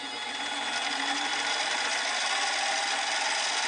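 Harbor Freight mini lathe running, spinning a G5 titanium bar while a rag with Flitz polish is pressed against it. A steady hiss with a faint motor whine, growing louder over the first two seconds, then holding.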